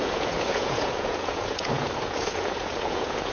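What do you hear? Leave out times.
Steady rain: an even hiss with scattered sharp ticks of single drops.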